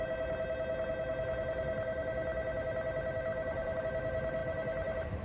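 Shinkansen station train-approach warning bell ringing from a platform loudspeaker: a rapid, steady electric-bell ringing that stops about five seconds in. It signals that a train is about to come through the station.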